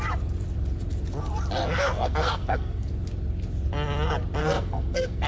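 Geese honking: one call near the start, a run of several calls about one and a half seconds in, and another run from about three and a half seconds in.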